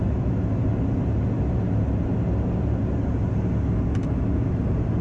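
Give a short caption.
Steady in-flight cabin noise of a Bombardier CRJ200 regional jet: a constant low hum with a broad rush of airflow and its rear-mounted General Electric CF34 turbofan engines, holding an even level throughout.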